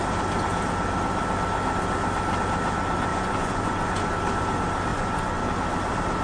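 Steady low hum of an idling truck engine heard inside the sleeper cab, with a thin steady whine over it and a faint click or two as food is handled.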